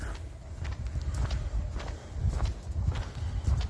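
Footsteps of one person walking, a series of faint ticks over a low rumble on the handheld microphone.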